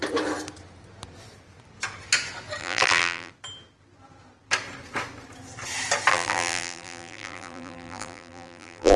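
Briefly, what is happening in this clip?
Stainless steel saucepan, tea strainer and glass cups knocking and clattering as the pan of boiled herbal tea is handled and set up for straining.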